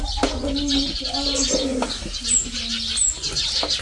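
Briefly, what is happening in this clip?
Birds calling.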